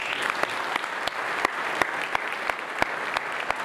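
Audience applauding, a dense clatter of many hands starting suddenly, with single sharp claps standing out above it.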